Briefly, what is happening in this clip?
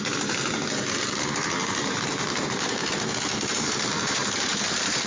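Motorcycle engines held at high revs in an engine-revving contest, loud and continuous.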